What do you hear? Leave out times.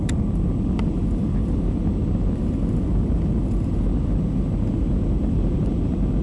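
Steady cabin noise of a jet airliner on its descent, heard from inside the cabin: a loud, even rumble of engines and rushing air, with a couple of faint clicks.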